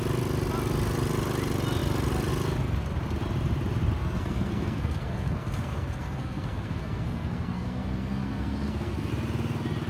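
Street traffic: motorcycle and other vehicle engines running and passing, a steady low engine rumble with drifting pitch. The higher hiss drops away abruptly about two and a half seconds in.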